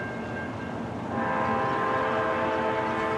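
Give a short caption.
Grade-crossing warning bell dinging in quick, even strokes.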